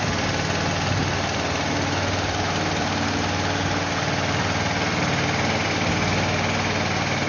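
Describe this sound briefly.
A small boat's engine running steadily, a constant low hum, with the boat under way on the river.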